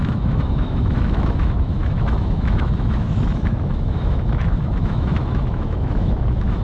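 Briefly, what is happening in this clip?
Wind buffeting the microphone over the steady road rumble of a moving vehicle, with frequent small knocks and rattles.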